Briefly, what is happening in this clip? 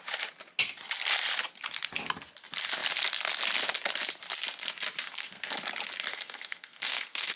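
Silver foil bag of a blind-box figure crinkling and tearing as it is opened by hand.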